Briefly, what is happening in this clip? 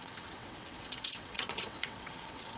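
Adhesive-backed metal strip being peeled off a laptop screen assembly and handled.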